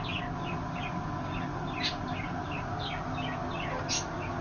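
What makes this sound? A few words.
toucan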